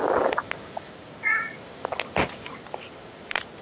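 A short soft rush of noise, then a brief high-pitched call with a clear pitch, followed by a few sharp clicks.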